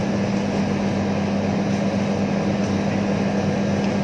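Steady low electrical hum over an even hiss from a running ceiling fan.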